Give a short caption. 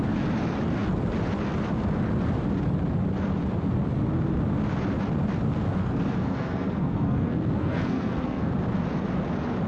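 Polaris Indy snowmobile engine running at trail speed on a groomed trail. Its note rises and falls a little with the throttle over a steady rush of noise.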